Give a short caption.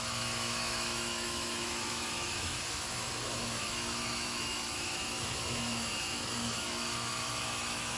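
A 36-volt cordless battery pressure washer running steadily, its pump motor humming under the hiss of the water jet spraying through the fins of a window air conditioner's condenser coil.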